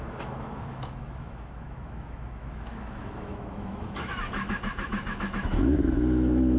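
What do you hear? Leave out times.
Kawasaki ZX-10R inline-four with an Austin Racing exhaust being started.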